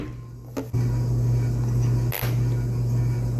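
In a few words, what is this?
handling noise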